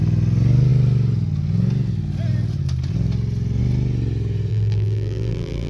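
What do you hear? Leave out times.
Polaris RZR side-by-side's engine working under load on a steep dirt-and-rock climb.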